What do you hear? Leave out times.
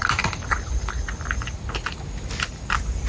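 Cat eating from a wooden tray.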